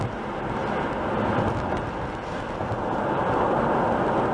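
Steady road and tyre noise of a car cruising at about 96 km/h on a motorway, heard from inside the cabin.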